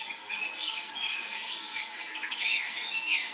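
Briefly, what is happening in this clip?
Small songbirds calling: a dense, overlapping run of short, falling chirps throughout, over a steady faint hum.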